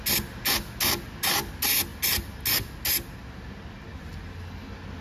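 Aerosol can of ether sprayed in short, quick spurts, about two or three hissing bursts a second, into the injector bore of a Caterpillar C15 cylinder head to flush out wire-brush debris. The spraying stops about three seconds in.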